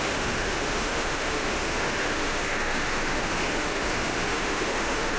Dinant, Belgium - Charlemagne bridge
Recording of the Charlemagne bridge from the inside. Reverb is very huge because of the long metallic caisson, where I walk. A bridge is not filled with concrete, its entierely empty.
29 September, ~10:00